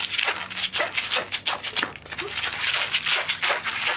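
Yellow latex twisting balloon squeaking and rubbing as hands squeeze it, a run of irregular squeaks while the air is squished along the balloon back toward one end.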